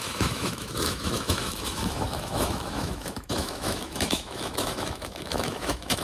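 Irregular rustling and crinkling with scattered clicks, from the phone being handled and rubbing against clothing close to its microphone; a sharper pair of clicks comes a little past the middle.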